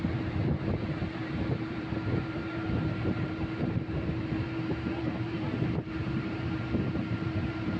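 Heavy rig machinery running steadily: an engine drone with a constant hum over a rumbling low end.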